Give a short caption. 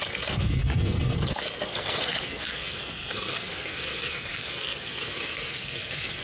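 Outdoor nature ambience.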